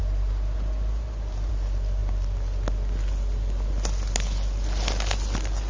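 Footsteps on the forest floor: twigs and dry leaf litter crackling and snapping underfoot. The sharp clicks are scattered, mostly in the second half.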